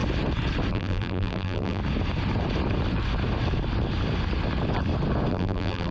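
Heavy wind buffeting on the microphone of a helmet-mounted action camera on a motorcycle riding at speed through monsoon rain, covering the bike's engine and the rain. Near the end the sound cuts out for a moment and comes back duller.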